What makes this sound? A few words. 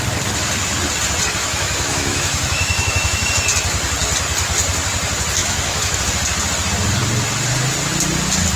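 engine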